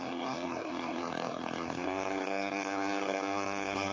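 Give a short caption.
DLE 20RA single-cylinder two-stroke gas engine and propeller of a 78-inch Tiger Moth model biplane, running in flight.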